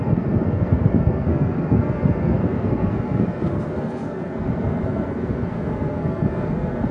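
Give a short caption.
Steady engine and road noise of moving vehicles, an unbroken rumble.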